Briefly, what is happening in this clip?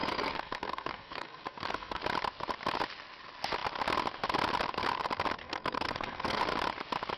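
Mountain bike ridden down a forest trail, heard from on the bike.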